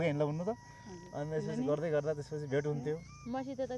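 People talking, with a steady high-pitched drone of insects running underneath.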